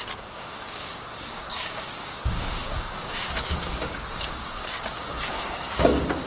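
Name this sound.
rag wiping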